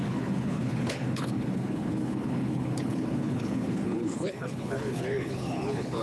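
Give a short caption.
Busy supermarket ambience: indistinct background voices over a steady low hum.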